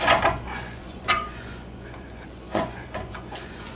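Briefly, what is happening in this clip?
Scattered metal clanks and clinks as the steel steering knuckle, with its brake rotor and caliper, is shifted against the new lower control arm while the ball joint is worked square into its socket.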